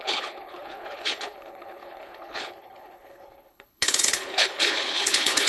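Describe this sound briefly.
Plastic gear train and escapement of a build-your-own kit clock clicking and rattling as it runs without its pendulum.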